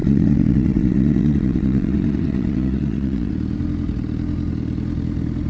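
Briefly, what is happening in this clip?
A 2009 Honda CBR1000RR Fireblade's inline-four engine idling steadily through an aftermarket Arrow race silencer.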